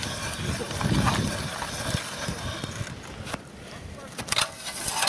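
Hand ice auger being cranked into river ice, its steel blades scraping and grinding unevenly as they bore the hole.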